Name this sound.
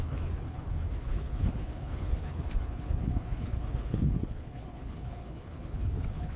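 wind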